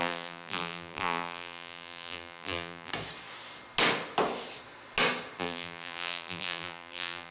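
Hand-sanding of a Venetian plaster wall with a sheet of sandpaper: about a dozen short scraping strokes at an irregular one or two a second, each starting sharply and quickly fading.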